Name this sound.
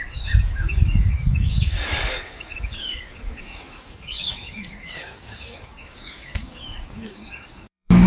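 jeep engine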